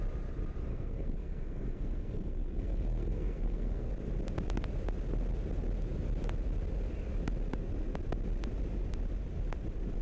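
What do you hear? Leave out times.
Motorcycle ridden at highway speed: wind buffeting the microphone over a steady, deep rumble of engine and tyres.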